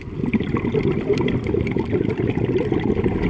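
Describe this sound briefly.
Scuba diver breathing through a regulator, heard underwater.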